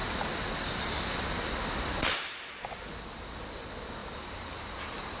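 A single rifle shot: one sharp crack about two seconds in, over a steady high hum.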